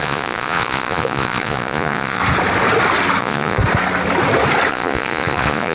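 Rain and splashing floodwater, a steady rushing noise with a faint low hum underneath and a couple of soft thumps.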